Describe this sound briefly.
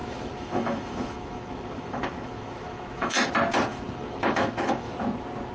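Wire cutters snipping through the washer's motor harness wires.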